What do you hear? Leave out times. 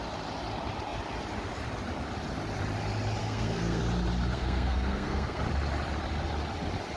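Scania articulated lorry's diesel engine pulling away and accelerating.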